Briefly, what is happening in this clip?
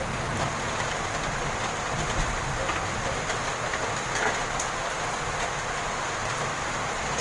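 Steady rain, an even hiss that runs unchanged throughout, with a few faint clicks.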